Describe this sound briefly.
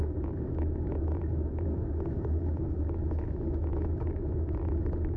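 Steady wind and road rumble on a camera mounted to a moving bicycle, with frequent small clicks and rattles over the bumps in the lane surface.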